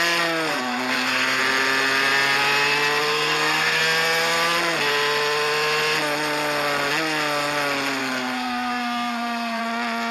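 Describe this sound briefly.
Mini bike engine running hard at high revs, heard close up from on the bike, its pitch climbing and falling with the throttle through the laps.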